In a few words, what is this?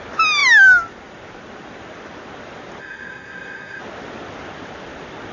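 animal call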